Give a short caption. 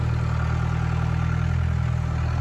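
Mahindra jeep's engine running as the jeep drives slowly.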